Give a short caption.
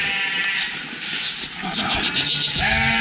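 Sheep bleating.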